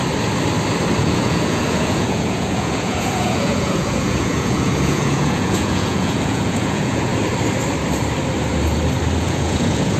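Mercedes-Benz OF 1626 front-engined bus running steadily as it pulls away and drives past close by.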